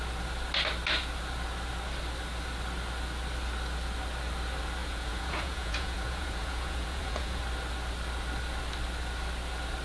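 Small metal screws and a screwdriver clicking against a plastic case as screws are driven in. There are two sharp clicks about half a second in and a few faint ticks later, over a low steady hum.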